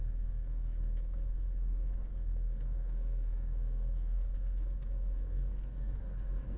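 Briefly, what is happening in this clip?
A vehicle driving.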